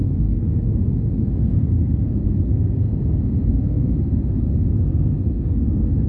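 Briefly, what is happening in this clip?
Cabin noise of an Airbus A320-family airliner landing.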